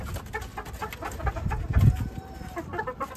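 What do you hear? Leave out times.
Ko Shamo bantam gamefowl clucking in runs of quick, repeated calls.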